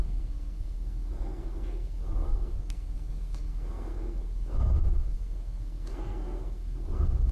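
A man breathing heavily close to the microphone: four slow breaths about two and a half seconds apart.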